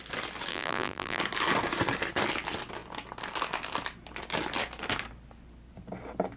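Plastic soft-bait package crinkling as it is handled in the hands. The crinkling stops about five seconds in, followed by a couple of faint taps.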